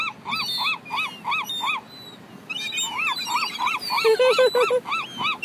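Young gulls squeaking: a run of short, high, arching begging calls about four a second, pausing briefly about one and a half seconds in, then coming back thicker, with several birds calling over one another.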